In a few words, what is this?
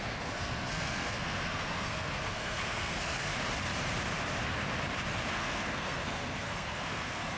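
ocean waves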